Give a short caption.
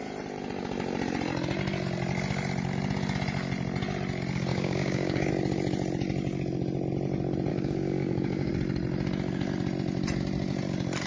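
Chainsaw running at full throttle with its bar buried in the felling cut of a thick tree trunk, cutting steadily.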